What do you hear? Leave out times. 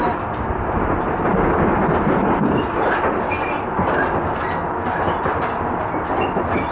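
Tobu 50050-series electric train running at speed, heard from inside the car: a steady rumble of wheels on rail, with several louder bursts of clatter as it crosses rail joints.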